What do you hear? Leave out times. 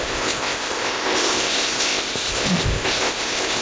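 A hand rummaging through a box full of packing peanuts: a continuous rustling shuffle of the loose fill, with a couple of dull bumps as the box is handled.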